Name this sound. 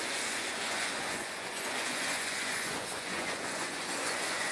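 freight train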